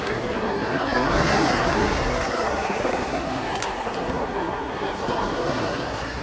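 Small surf waves breaking and washing up the beach, with wind buffeting the microphone. A light click about three and a half seconds in as the spinning reel is handled.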